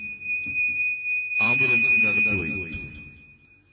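A single steady high-pitched tone ringing from the public-address system, typical of microphone feedback. It swells while a man's voice comes through about halfway in, then fades near the end.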